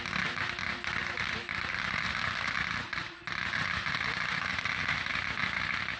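Ground fountain firework spraying sparks with dense, continuous crackling. The crackle cuts out briefly about three seconds in, then starts again.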